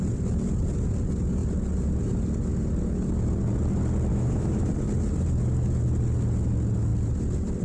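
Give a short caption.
Yamaha MT-07's parallel-twin engine through a Yoshimura exhaust, running steadily at cruising speed under light throttle, changing up from fourth to fifth gear along the way. The engine pitch holds mostly level with a few small rises and dips, and there is little wind noise.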